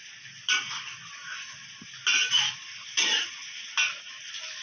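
Metal ladle scraping and knocking against a metal wok as wet pounded cassava leaves are stirred, about six strokes a second or so apart, over a faint steady simmer.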